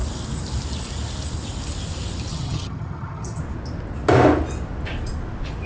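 Crickets or other insects chirping in a steady high hiss that cuts off about three seconds in. Then the small clicks and knocks of someone working at a kitchen sink, with one louder short clatter about four seconds in.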